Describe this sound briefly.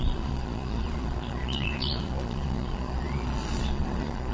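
Birds chirping, a few short calls, over a steady low hum of background noise.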